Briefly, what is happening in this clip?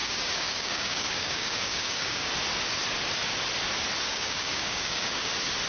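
Electric drill spinning a homemade grating blade against dried coconut flesh, a steady, even hiss that does not let up.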